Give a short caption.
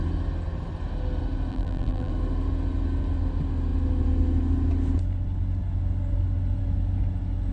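Caterpillar 140M motor grader's diesel engine running steadily as the machine works its blade along a rocky dirt road.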